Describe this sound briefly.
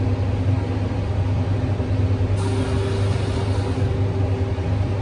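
Steady low electric hum with a machine whir, from kitchen appliances running, joined by two stretches of hiss.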